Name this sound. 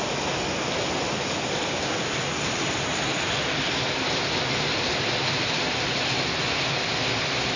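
rain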